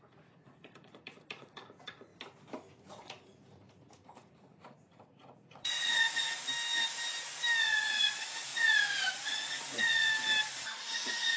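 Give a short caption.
A few light clicks and knocks.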